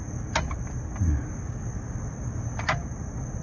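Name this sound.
typewriter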